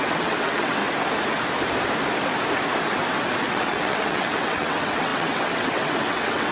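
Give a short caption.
Waterfall rushing: a loud, steady wash of water noise that does not change.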